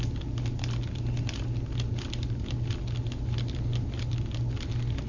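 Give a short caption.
Forearm and hands sliding and pressing over oiled skin during deep-tissue massage of the upper back, giving a scattered run of faint crackles and crinkles over a steady low hum.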